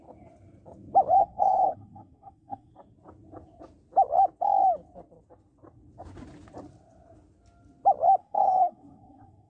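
Spotted dove cooing: three phrases a few seconds apart, each two short notes followed by a longer, slightly falling note.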